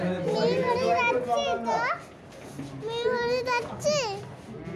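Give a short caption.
Many people talking at once, mostly children's voices calling and playing.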